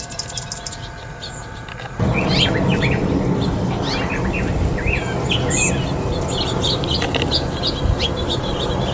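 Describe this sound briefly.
Small wild birds chirping and singing, with many short high calls throughout.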